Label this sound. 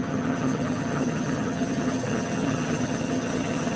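lathe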